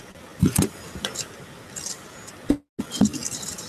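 A few sharp clicks and knocks against faint background hiss, two of them in a quick pair just under a second in and another pair at the end. The sound cuts out completely for a moment just before three seconds.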